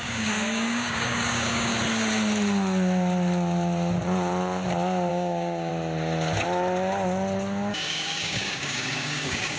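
Peugeot 106 rally car engine held at high revs as the car passes and pulls away, its note breaking briefly a few times. About seven and a half seconds in it gives way abruptly to a quieter, more distant rally car engine.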